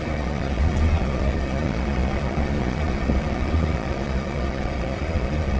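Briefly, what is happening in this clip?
Preserved bus M73 WYG heard from inside the passenger saloon while under way: the diesel engine's steady low rumble with road and body noise.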